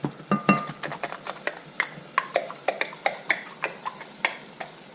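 Irregular light clinks and taps of kitchen utensils, several a second, some with a brief ring.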